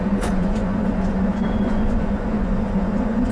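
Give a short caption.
Electric tram running along street track, heard from the driver's cab: a steady low hum and rumble of the moving tram.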